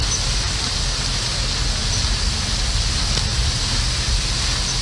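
Steady outdoor noise: a low, fluttering rumble of wind on the microphone under a steady high hiss, with one faint click about three and a half seconds in.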